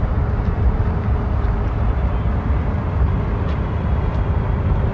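A small fishing boat's inboard engine runs with a steady low rumble and a faint even hum as the boat motors slowly across a calm harbour.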